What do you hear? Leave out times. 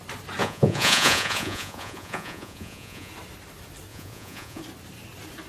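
A small monkey scrambling about inside a wooden wardrobe: a couple of knocks against the wood.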